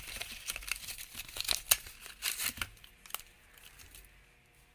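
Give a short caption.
Crinkling and tearing of MRE packaging: foil-laminate pouches and a plastic bag handled and torn open in irregular bursts.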